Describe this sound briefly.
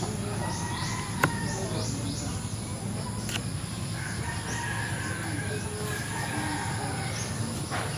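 Rooster crowing.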